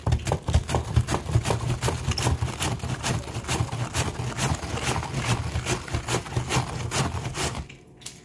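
Cabbage being shredded on a mandoline slicer: a quick, steady run of crisp slicing strokes as the wedge is pushed back and forth over the blade, stopping about seven and a half seconds in.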